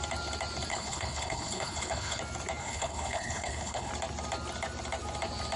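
Model Worthington steam pump running, its valve gear and pistons clicking in a steady rhythm of about three clicks a second over a low hum as it pumps feed water into the boiler.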